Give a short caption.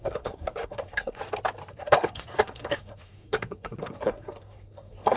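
Hands and a screwdriver working on a split air-conditioner's indoor unit: irregular clicks, knocks and scrapes of plastic and metal parts as screws are undone and the cross-flow blower wheel and fan motor are taken out.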